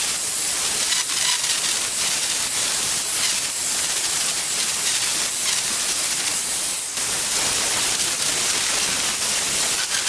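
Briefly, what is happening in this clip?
Angle grinder with a sanding disc, sanding a cleaver's wooden handle scales down flush with the steel tang.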